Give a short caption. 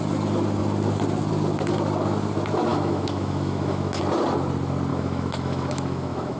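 Sharp pops of baseballs landing in leather gloves during catch play, about ten irregular smacks, over a steady low mechanical hum.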